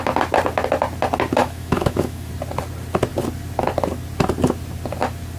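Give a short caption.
Long fingernails tapping and scratching on a cellophane-wrapped cardboard tea box, with crinkling of the plastic wrap.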